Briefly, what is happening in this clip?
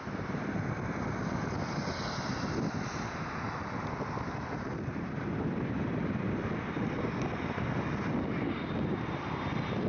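Boeing 787-8 jet airliner on final approach.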